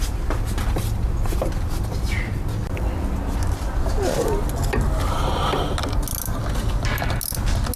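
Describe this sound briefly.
Hand-tool work on a car battery as it is being removed.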